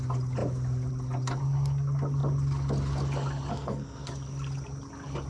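Electric trolling motor on a jon boat humming steadily, getting louder about one and a half seconds in and dropping briefly near the end. A few light knocks and clicks sound over it.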